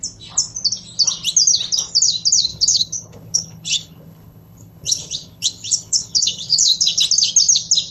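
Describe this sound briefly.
Saffron finch calling and singing.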